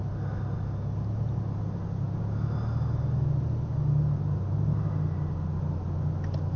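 Car engine and road rumble heard from inside the cabin while driving: a steady low hum whose note changes about three and a half seconds in, with one light click near the end.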